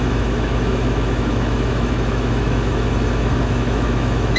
Sound effects > Objects / House appliances
MACHAppl-Samsung Galaxy Smartphone Microwave, Press Buttons, Start, Run, Stop, Beeping Nicholas Judy TDC
A microwave pressing buttons, starting, running and stopping with beeps.